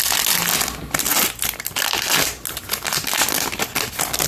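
Foil wrapper of a Topps Platinum trading card pack crinkling and tearing as it is ripped open by hand, in irregular bursts of crackle with short pauses, dying down near the end.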